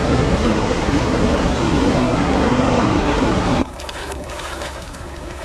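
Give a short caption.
Passing container ships.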